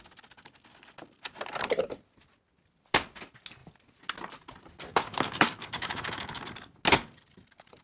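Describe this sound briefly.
Socket ratchet clicking in quick runs as the mounting bolts of a Jaguar E-Type's rear coil-spring-and-damper units are undone, with sharp metallic clunks of tools and parts on a steel workbench.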